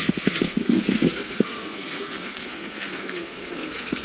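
Water rushing and sloshing in a concrete irrigation canal, a steady churning rush, stirred into waves by earthquake shaking. A quick run of low knocks sounds in the first second or so.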